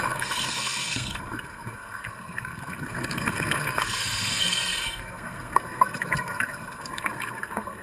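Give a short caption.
Scuba diver breathing underwater through a regulator.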